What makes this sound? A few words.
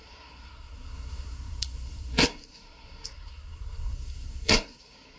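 pistol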